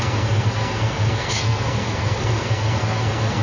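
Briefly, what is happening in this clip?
Steady low hum of commercial kitchen machinery, with a few sharp clicks of a metal spatula against the steel griddle as pancakes are flipped.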